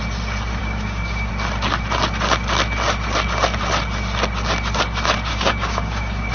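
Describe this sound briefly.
Foam-soaked kitchen scrub sponge squeezed and wrung by hand: a dense wet crackling and squelching of soap foam and sponge.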